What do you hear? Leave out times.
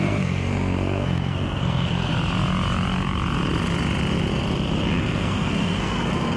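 Several motorcycles revving and riding past, their engine pitch rising and falling as they go by.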